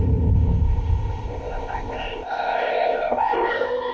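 Loud noisy drumming and crowd sound that cuts off about two and a half seconds in. A voice follows, shouting a call that slides up and down and then holds one long steady note near the end.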